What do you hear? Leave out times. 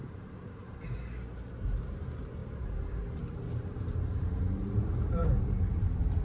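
Infiniti QX50's turbocharged four-cylinder engine heard from inside the cabin as the car pulls away and accelerates.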